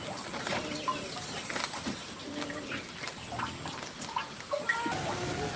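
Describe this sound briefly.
A dove cooing.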